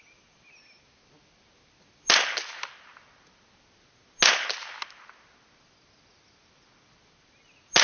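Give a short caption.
Four shots from a CZ 511 semi-automatic .22 Long Rifle firing Winchester T22 target rounds, each a sharp crack with a short trailing echo. The shots come unevenly spaced.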